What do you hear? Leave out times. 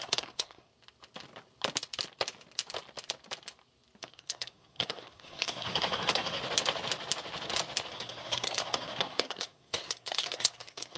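Jiffy Pop popcorn popping in its foil pan on a stove burner: sharp pops, singly and in quick clusters. Between them come stretches of rushing noise as the pan is shaken over the heat.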